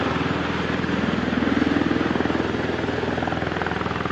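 Aircraft engine running with a steady, even drone that swells briefly about two seconds in.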